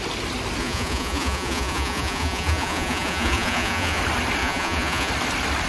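Shallow brook babbling over stones and low stone weirs: a steady rushing trickle that gets a little louder about a second in.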